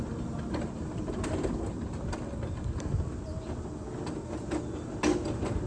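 Wheelchair rolling over a paved sidewalk: a steady low rumble from the wheels with scattered clicks and rattles, and one sharp knock about four and a half seconds in.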